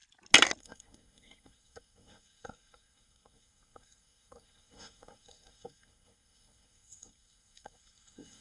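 Kayaks being paddled on a lake: small paddle splashes and water lapping against the hulls. A single sharp knock about half a second in is the loudest sound.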